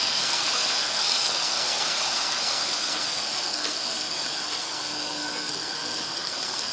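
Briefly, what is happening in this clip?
Five G-scale live-steam locomotives coupled together and running, giving a steady hiss of steam.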